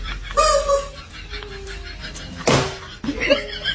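Laughter in the first second, then a single sharp smack about two and a half seconds in, the loudest sound here: a swung leather belt striking.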